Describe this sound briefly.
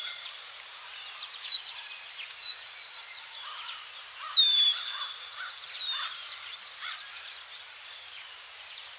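Outdoor nature ambience: insects trilling steadily in a rapid, even pulse.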